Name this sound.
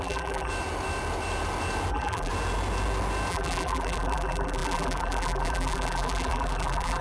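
freight train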